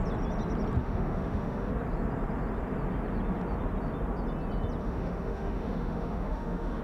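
Steady jet aircraft engine noise that slowly fades.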